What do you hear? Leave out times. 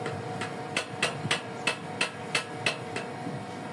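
Sharp metal clicks and clacks in irregular quick runs as longline branch lines are handled: their metal snap clips and swivels knock against the stainless steel line rail. Under them runs a steady machinery hum.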